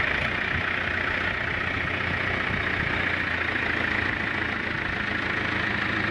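Mahindra 575 DI tractor's four-cylinder diesel engine running at a steady idle.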